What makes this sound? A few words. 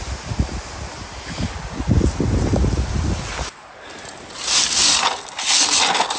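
berry picker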